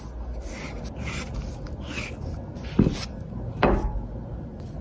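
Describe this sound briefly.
Knife cutting and chopping food on a cutting board: clusters of sharp blade strikes against the board, with quieter pauses between them. The food being cut includes raw marbled beef and a block of tofu.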